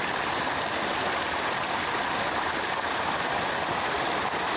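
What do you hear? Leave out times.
Water spouts pouring from a stone wall into a pool: a steady, loud rush and splash of falling water.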